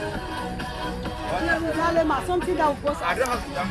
Hoesch Park, Kirchderner Str., Dortmund, Germany - Sports at Hoesch Park
During afternoons in September, I found Hoesch Park in Dortmund peopled with community groups, young and old, doing their various exercises in the sports ground. This group caught my attention with an unfamiliar exercise of jumping on steps. A young sports man from Ghana called Thomas K Harry decided to dedicate his skills and experience to the well-being of the community free of charge.